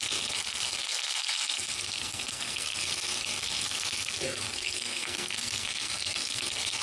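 Fish masala gravy sizzling steadily in a hot metal kadai, a fine crackling hiss, as a metal spatula turns pieces of fried rabbitfish into it.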